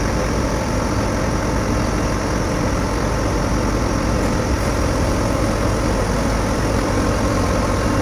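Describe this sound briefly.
Liebherr LTM 1800 mobile crane's diesel engine running steadily at a low idle.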